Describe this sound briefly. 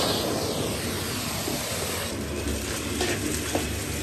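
A Dyson Ball Animal upright vacuum cleaner running steadily with a faint high whine, sucking dirt and wood chips up off a carpet.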